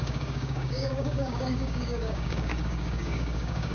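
Motorcycle engine idling steadily at a standstill, with people talking faintly from about a second in.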